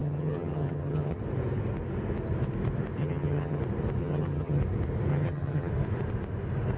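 Steady engine drone and tyre noise inside the cabin of a VAZ car with a 1.6-litre eight-valve engine, driving at an even speed.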